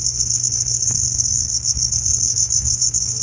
Sound effects > Animals
Insects - House Cricket; Many Crickets Chirping, Close Perspective
The sound of a few boxfuls of crickets were recorded at Dennis Sports Shop, where the crickets are sold as fishing bait just outside Toombs Central, GA.